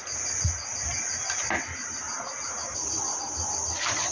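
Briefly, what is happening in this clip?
Crickets chirping steadily in a fast, even trill. Over it come scattered scrapes and knocks of a cooking spoon against a metal pot as a stew of beans and cabbage is stirred.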